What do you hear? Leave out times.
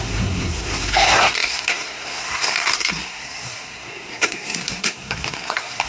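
Plastic packaging crinkling and crackling as black bubble wrap is pulled off a clear inflated air-column bag.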